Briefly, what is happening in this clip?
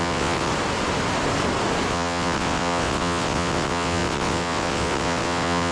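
Steady rush of white water pouring through river rapids, an even hiss that holds at one level throughout.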